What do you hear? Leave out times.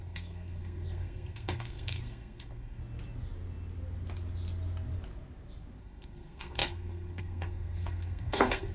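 Scattered small clicks and taps of a screwdriver and hands working on an opened plastic three-pin mains plug and its cable.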